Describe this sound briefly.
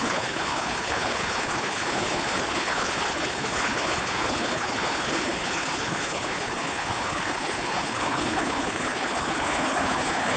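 Steady rush of a shallow, rocky river running over rapids.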